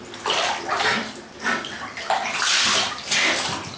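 Water in a filled bathtub sloshing quietly as a person shifts and slides down into it, in several short, irregular swishes.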